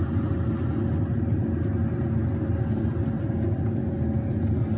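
Steady low rumble of a car, heard from inside the cabin, with a faint steady hum. The noise grows louder about four and a half seconds in.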